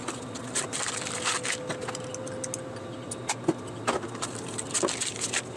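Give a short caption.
Small metal engine parts and hand tools clinking and tapping as they are handled on a workbench: irregular metallic clicks and knocks, a few louder than the rest, over a steady low hum.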